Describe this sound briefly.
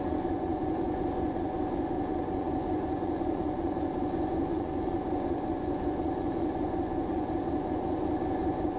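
Hastings DEMU's English Electric 4SRKT diesel engine idling steadily while the unit stands still, heard from the cab.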